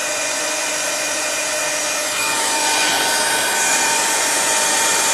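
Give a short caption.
Craft heat tool (embossing heat gun) blowing steadily with a motor whine, melting embossing powder on a paper tag.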